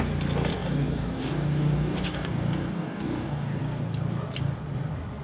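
Boiled scallop shells being handled by hand over a steel bowl, giving sharp clicks and taps every half second or so. Under them runs a low drone that fades about three and a half seconds in.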